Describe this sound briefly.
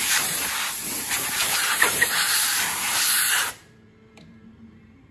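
Compressed air hissing hard from a nozzle at the mill.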